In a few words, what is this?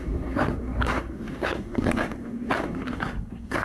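footsteps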